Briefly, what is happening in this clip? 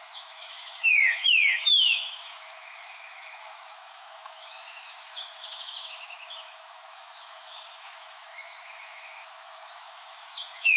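Green-winged saltator singing.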